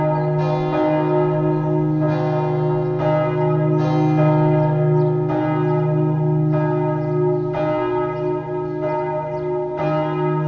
Nevers, rue des Ardilliers, the bells after the Mass.
Minidisc recording from 1999.